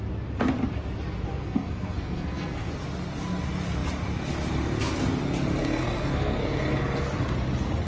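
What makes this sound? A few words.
scrubbing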